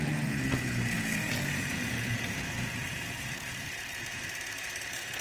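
A homemade 3D-printed electric motor-generator's rotor spinning down after running: its whirring hum slowly falls in pitch and fades over the first few seconds, with a faint steady high whine underneath.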